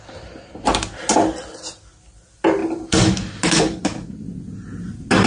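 Sharp knocks and metal clanks as a gas stove is lit and a steel pot is handled and set on the burner: about five strikes, some with a short metallic ring, the loudest just before the end.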